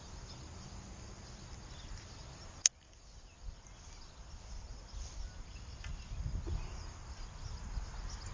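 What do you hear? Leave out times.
Wind buffeting the microphone in uneven gusts.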